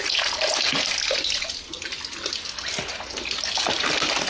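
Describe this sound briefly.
Ice being broken and bitten: irregular wet crackling and crunching, with liquid splashing and trickling.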